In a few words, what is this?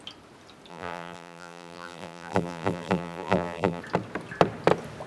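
knocks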